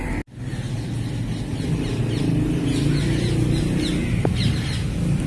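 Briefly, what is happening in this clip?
Outdoor ambience.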